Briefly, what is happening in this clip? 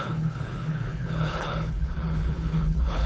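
Heavy, rasping breathing.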